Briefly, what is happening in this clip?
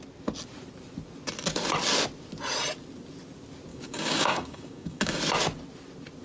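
Kitchen knife chopping an onion and a carrot on a cutting board.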